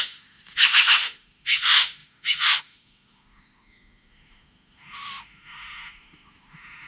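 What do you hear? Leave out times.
Male satin bowerbird calling during his courtship display at the bower: four loud harsh calls in quick succession.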